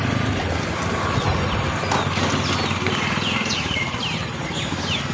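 Motorcycle engine running at low speed, a steady low putter with rapid even pulses. A few short high falling chirps come in the middle.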